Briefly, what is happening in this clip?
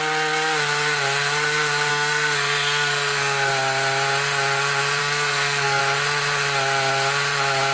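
Husqvarna T540 top-handle chainsaw running at high revs while cutting through a log. Its pitch wavers under load and sags and recovers a few times.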